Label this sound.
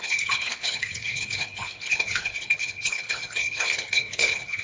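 spoon stirring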